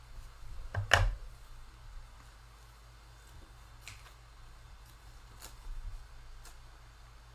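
Trading cards being handled and flipped through by hand: a few short scrapes and clicks, the loudest about half a second in.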